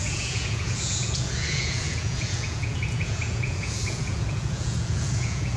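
Outdoor ambience: a small bird chirping in quick runs of short repeated notes, and insects buzzing in swelling patches, over a steady low rumble.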